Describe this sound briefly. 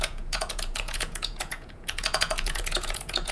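Fast typing on a GMKK Pro mechanical keyboard with GMK Maestro keycaps in its unmodded state.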